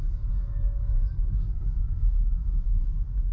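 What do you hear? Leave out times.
Cabin noise of a 2012 Renault Sandero Stepway with a 1.6-litre 16-valve petrol engine, driving slowly through city streets: a steady low engine and road rumble.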